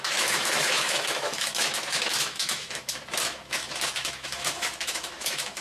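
Plastic anti-static bag crinkling and crackling as a motherboard is slid out of it: a quick, irregular run of crackles that thins out toward the end.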